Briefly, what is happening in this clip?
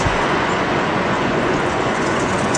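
A steady rushing background noise.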